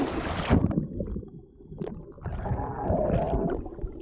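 Waterfall roar that cuts off abruptly under a second in as the microphone goes underwater. After that the sound is muffled underwater gurgling and bubbling, with a few knocks.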